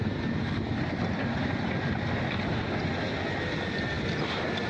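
Heavy truck engine running steadily as a low rumble, with wind buffeting the microphone.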